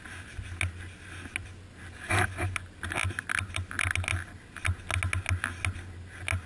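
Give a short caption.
Bicycle riding over city pavement, heard through a seat-post-mounted GoPro Hero 2.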